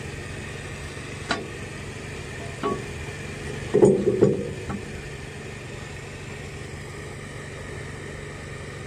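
An engine running steadily at idle, with a few sharp metal knocks and clanks over it, the loudest a cluster about three and a half seconds in.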